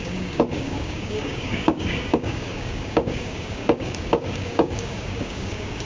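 Butcher's cleaver chopping meat on a wooden stump chopping block: about nine sharp chops at an uneven pace, ending about two-thirds of the way through, over steady background noise.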